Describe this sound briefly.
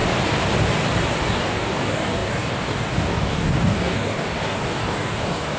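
Wind buffeting the microphone over a steady rush of rough sea and breaking waves.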